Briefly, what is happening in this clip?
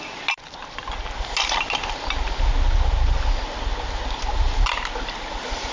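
Cooked snail shells clicking and clinking against each other as they are picked up and handled.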